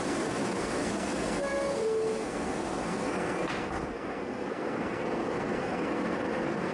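R160 subway train running on the rails: a steady rumble and hiss of wheels and car, with one sharp clunk about four seconds in, after which the high hiss drops off.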